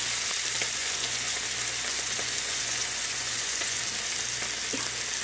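Frozen pork sausage patties sizzling on a Dash electric griddle: a steady frying hiss with small scattered crackles.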